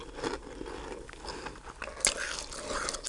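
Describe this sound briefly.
Close-up chewing of a mouthful of Cap'n Crunch's Christmas Crunch cereal in milk: a steady run of small wet crunches.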